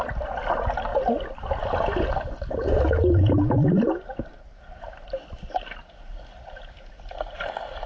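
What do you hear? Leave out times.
Water gurgling and sloshing around an underwater camera housing.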